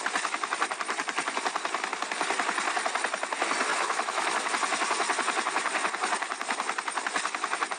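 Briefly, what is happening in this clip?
Small DC motors spinning the main and tail rotors of a homemade cardboard model helicopter, a steady, fast-pulsing buzz.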